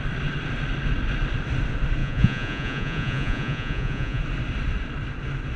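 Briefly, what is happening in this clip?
Wind blowing across an action camera's microphone during a ski descent, mixed with the steady hiss and scrape of skis running over hard-packed snow.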